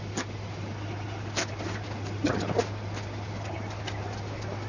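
Masking tape being pulled off its roll and pressed down by hand, giving scattered short sharp ticks and crackles over a steady low hum.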